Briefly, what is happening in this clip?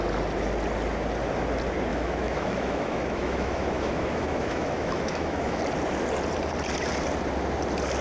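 Steady rush of river water at the bank.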